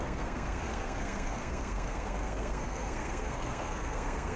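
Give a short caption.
Steady outdoor street noise heard from a moving bicycle: a low rumble of wind and rolling, with distant traffic in it.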